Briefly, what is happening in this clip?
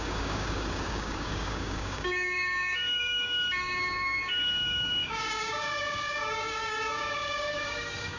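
Fire engines driving past, several German two-tone sirens (Martinshorn) alternating between a high and a low note over the noise of the trucks' diesel engines.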